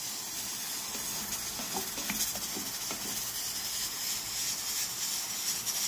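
Pressure cooker venting steam with a steady hiss, a bit noisy. A few faint bubbles from a pot of simmering sauce come through near the middle.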